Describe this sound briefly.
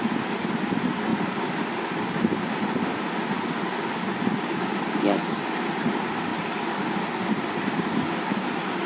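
A steady background noise runs throughout.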